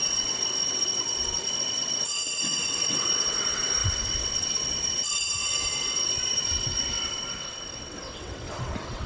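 Altar bell struck three times, about three seconds apart, each clear ring sustaining and fading before the next. It marks the elevation of the chalice at the consecration.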